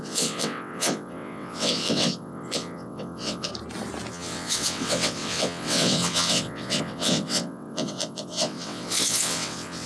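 Irregular clicks and taps from handling a plastic jug of windshield washer fluid while it is being opened, with one louder knock near the end.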